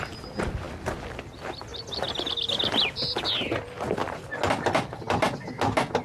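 A small bird sings a quick high trill, then a run of sharp knocks of knuckles on a wooden cottage door near the end, the knocks the loudest sound.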